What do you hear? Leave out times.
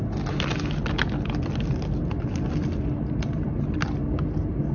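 Bites into a crusty cream puff and chewing, with the paper wrapper crinkling in the hand, over a steady low hum.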